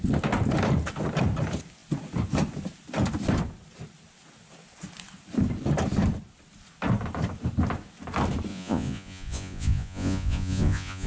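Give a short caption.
Irregular knocks, clatter and scrapes of the skid steer's foot-pedal floor panel being worked loose and lifted out by hand.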